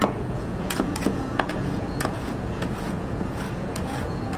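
Metal spatulas scraping and tapping on the frozen steel plate of a rolled-ice-cream cold plate as a thin layer of ice cream is scraped up. Irregular sharp clicks and scrapes sound over a steady low hum.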